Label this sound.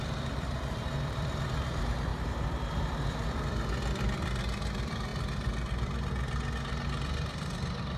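forage harvester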